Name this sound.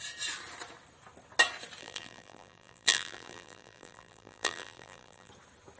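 spoon stirring pot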